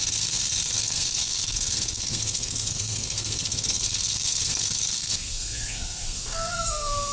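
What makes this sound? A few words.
rattlesnake, hawk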